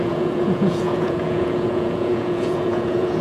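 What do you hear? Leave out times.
Steady hum of a room air conditioner.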